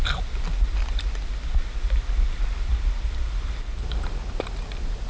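Low wind rumble on the microphone, with a few small scattered clicks and crinkles from hands handling a fishing hook and a small plastic container.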